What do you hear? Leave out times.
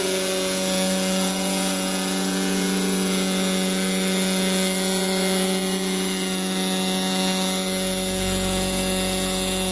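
GMP Cricket radio-controlled model helicopter, its small glow engine running at a steady high buzzing pitch with the main rotor turning.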